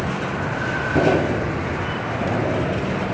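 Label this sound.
freight train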